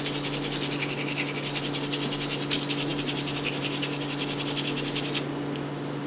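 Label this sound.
brush scrubbing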